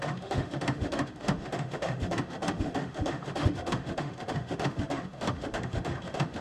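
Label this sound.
tractor engine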